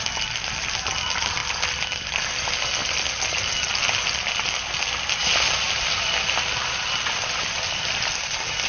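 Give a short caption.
Fish frying in hot oil in a wok: a steady sizzle with fine crackling spatters.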